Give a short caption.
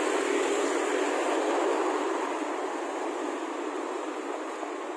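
Road traffic passing close by on a multi-lane highway.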